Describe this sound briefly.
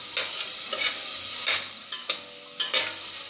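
Diced onion sizzling in olive oil in a stainless steel pot while being sautéed to soften. A long metal spoon stirs it, knocking and scraping against the pot several times.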